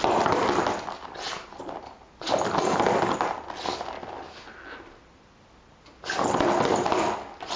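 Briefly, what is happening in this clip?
West Highland white terrier playing with a small toy on a hardwood floor.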